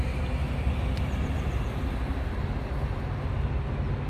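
Steady low rumble of vehicle engines and outdoor background noise, unchanging throughout.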